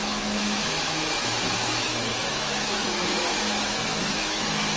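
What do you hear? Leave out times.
Hair dryer running steadily, an even rushing whir of motor and blown air.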